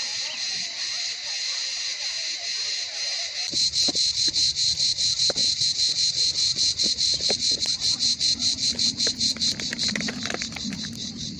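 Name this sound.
insects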